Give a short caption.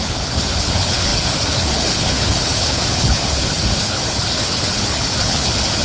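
Whangarei Falls, a waterfall plunging into its pool, giving a steady rush of falling water, with low rumbles of wind on the microphone now and then.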